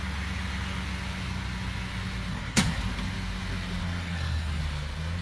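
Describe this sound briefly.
Case IH tractor's diesel engine running steadily as it pulls a Claas Variant 350 round baler, the drone slowly growing fainter as it moves away.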